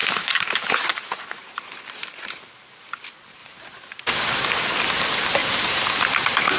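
Crackling rustles and small clicks. After an abrupt cut a little past halfway comes a steady hiss, with a quick run of sharp clicks near the end.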